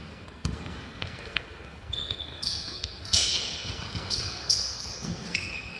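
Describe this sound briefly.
A basketball bouncing on a hardwood gym floor, a string of sharp bounces as it is dribbled up the court. Short high sneaker squeaks and running feet come in between.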